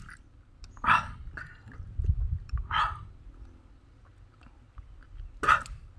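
A man coughing and sputtering out water in four short, harsh bursts, spaced one to three seconds apart.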